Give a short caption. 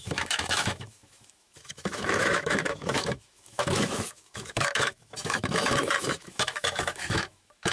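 Toy garbage trucks and plastic mini bins handled in a cardboard box: plastic scraping and knocking on cardboard, broken by short pauses, with some pitched, engine-like sound mixed in.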